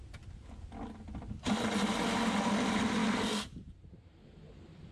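Cordless reciprocating saw cutting into the rim of a plastic 5-gallon bucket, running loudly for about two seconds from about one and a half seconds in and stopping abruptly, after a few light knocks of the blade and bucket being handled.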